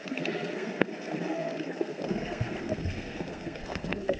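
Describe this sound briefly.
Water sloshing and gurgling around an action camera held underwater, heard muffled through its waterproof housing, with many faint scattered clicks and two brief low rumbles.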